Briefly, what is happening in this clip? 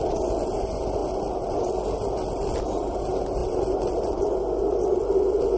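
Steady, dense roar of a football stadium crowd, heavily distorted and hissy.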